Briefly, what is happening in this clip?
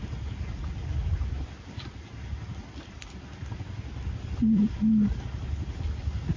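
A few faint metallic clicks of tongs and a spoon on clam shells over a charcoal grill, over a low steady rumble.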